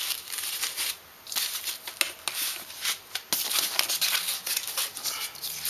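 Rustling and crackling from a cardboard box being handled close to the microphone, with many irregular small clicks and rubs.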